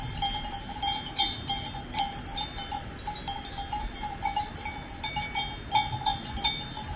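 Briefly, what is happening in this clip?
Cowbells on grazing cows clanking irregularly, many overlapping clinks over a steady ringing tone.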